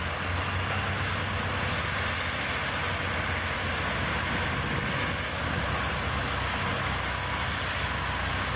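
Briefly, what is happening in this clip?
Caterpillar D10N dozer, repowered with a C27 V12 diesel, and a Caterpillar 651B wheel tractor-scraper running together under heavy load as the dozer push-loads the scraper. A steady, dense diesel engine noise that holds at the same level throughout.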